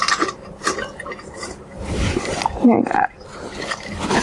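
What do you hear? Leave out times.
Irregular clinks, taps and knocks of metal and glass being handled as a Soxhlet extraction column is set onto its stainless steel boiler and clamped at the joint.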